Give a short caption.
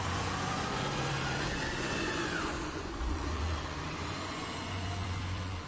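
1996 Volvo WX64 garbage truck's diesel engine idling.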